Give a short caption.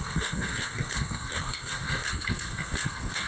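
Close-miked chewing of a mouthful of white sesame seeds mixed with passion fruit pulp: a steady run of small crisp crunches and clicks.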